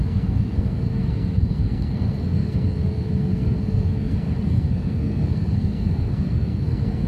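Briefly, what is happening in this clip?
Cabin noise inside an Airbus A319 on approach: the steady rush of airflow and engine hum, with a thin droning tone that wavers slightly in pitch.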